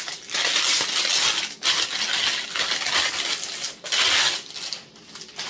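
Plastic packaging crinkling and rustling as a package is handled and unwrapped, in several loud bursts that die away near the end.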